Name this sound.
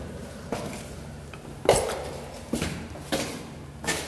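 footsteps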